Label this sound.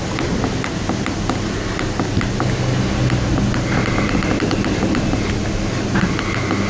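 phone button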